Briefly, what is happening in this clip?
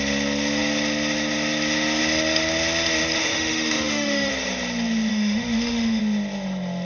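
2015 Yamaha YZF-R3's 321 cc parallel-twin engine running hard, heard from the bike's onboard camera.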